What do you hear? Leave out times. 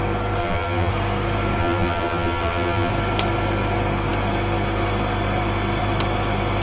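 Steady low electrical hum of workshop equipment.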